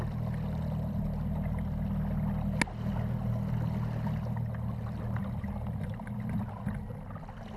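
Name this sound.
kayak water noise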